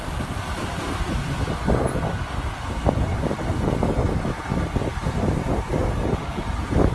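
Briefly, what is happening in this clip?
Ride on a moving motorcycle: engine running and road noise, with wind rumbling unevenly on the microphone.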